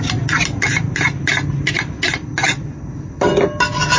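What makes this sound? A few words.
pan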